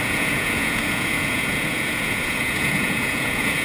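Steady rushing hiss of air streaming past a glider's canopy in flight, heard inside the cockpit.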